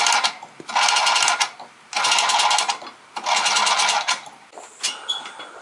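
The wick-adjustment knob of a kerosene heater is turned by hand, ratcheting in four short runs of rapid clicks as the wick is raised for lighting. About five seconds in, a brief click and then a faint hiss as a torch lighter is lit at the wick.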